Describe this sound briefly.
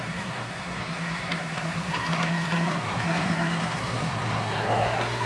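Old mini crawler excavator's diesel engine running under hydraulic load while it digs soil.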